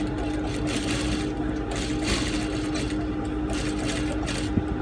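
JUKI sewing machine stitching in short runs that start and stop, over a steady hum. There is a single sharp click near the end.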